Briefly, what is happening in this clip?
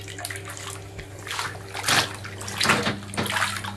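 Bathwater sloshing and splashing as feet in wet canvas sneakers move through a bubble bath.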